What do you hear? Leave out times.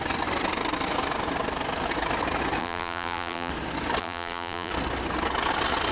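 Two Class 37 diesel locomotives running, their English Electric V12 engines giving a steady hum and putting out visible exhaust smoke.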